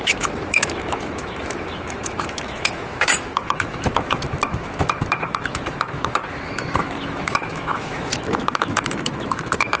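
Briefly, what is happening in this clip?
Stone pestle pounding and grinding roasted tomatoes in a granite mortar: many irregular stone-on-stone knocks.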